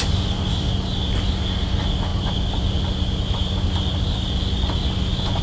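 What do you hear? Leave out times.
Insects droning steadily in one high, unbroken pitch over a steady low rumble, with a few faint clicks or light steps.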